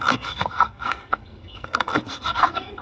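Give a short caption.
Kitchen knife chopping red chili peppers on a wooden cutting board.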